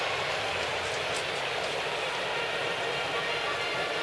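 Steady crowd noise of a baseball stadium, an even background hum with no single sound standing out.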